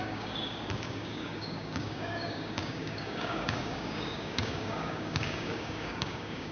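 Basketball dribbling on a hardwood gym floor, with irregular bounces and short sneaker squeaks over the general noise of a busy gym.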